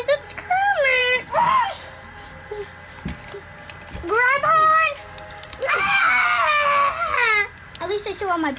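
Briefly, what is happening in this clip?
A child's voice making wordless whimpering, crying sounds in pretend play, voicing toy figures in distress. It comes as a series of short sliding calls.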